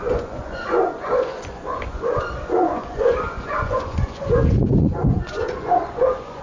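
Dog whining and yipping in short repeated calls, a couple a second, with a louder burst about four and a half seconds in.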